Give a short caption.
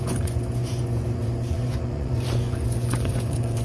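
A Cavalier King Charles spaniel scuffling and rustling in dry grass and fallen leaves as it mouths and paws at a plush toy, with many small scattered crackles. A steady low hum runs underneath.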